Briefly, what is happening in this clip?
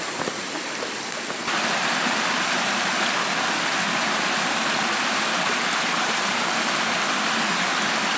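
Small stream spilling over mossy rock ledges: a steady rushing, splashing flow.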